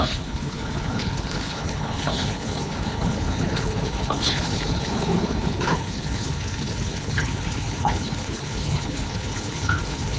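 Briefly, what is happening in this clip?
Cassava leaves sizzling in a wok over a gas flame while a spatula stirs them, with several sharp clinks of the spatula against the wok.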